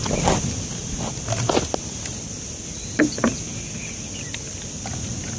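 A few light knocks and clicks from plastic bottles and the launch pad being handled, the loudest about three seconds in, over a faint steady high hiss.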